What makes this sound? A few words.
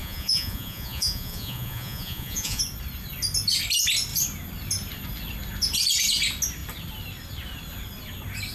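canary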